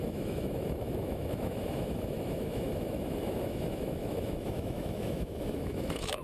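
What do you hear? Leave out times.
Steady rush of wind over a moving action camera while a snowboard slides downhill on packed snow.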